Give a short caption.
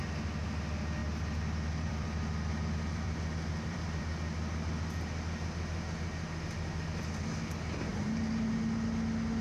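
Alexander Dennis Enviro400 double-decker bus heard from inside the lower deck: its diesel engine drones steadily under road noise.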